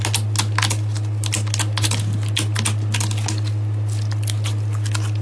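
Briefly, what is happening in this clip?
Wet floral foam squeezed and crushed by hand in water: dense crackling and squelching.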